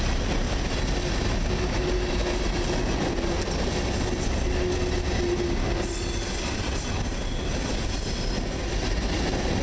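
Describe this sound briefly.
Freight train of ballast hopper cars rolling past close by: a steady rumble and rattle of steel wheels on rail, with a faint squeal from the wheels now and then.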